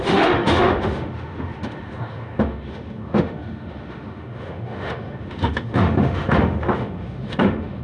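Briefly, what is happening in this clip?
Paintbrush scraping across a corrugated metal roof sheet in quick repeated strokes, coming in three runs, with a few single knocks from the thin metal in between.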